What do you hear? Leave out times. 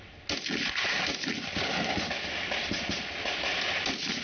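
Rapid rifle fire from a bullpup rifle, in several strings of quick shots with short pauses between them. The shots echo.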